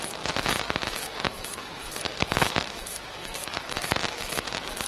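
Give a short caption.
Irregular crackling throughout.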